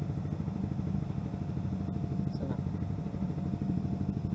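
Motorcycle engine idling steadily, with a rapid, even pulsing.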